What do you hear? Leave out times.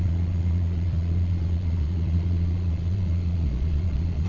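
Boeing 777-300ER cabin noise heard from a window seat while taxiing: a steady low rumble from the GE90-115B engines at idle thrust, with a thin steady whine above it.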